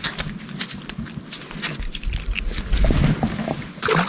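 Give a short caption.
Close handling noise as a landed brook trout is unhooked and released: rustling of grass and gloves, clicks of the net and line.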